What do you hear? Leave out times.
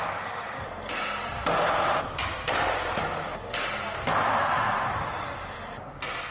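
Skateboards being ridden: a steady rush of wheels rolling, broken by a series of sharp cracks and thuds from tail pops, landings and boards hitting the ground, about seven in all, each ringing out with an echo.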